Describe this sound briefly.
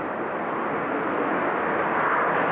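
Boeing 737-800's turbofan engines rushing as the jet rolls out on the runway after touchdown.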